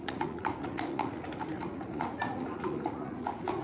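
Horse's hooves clip-clopping on a tarmac road as it pulls a two-wheeled cart past, about four or five sharp strikes a second.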